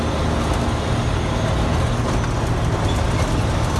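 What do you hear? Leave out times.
Heavy truck's diesel engine and road noise heard inside the cab while driving, running steadily.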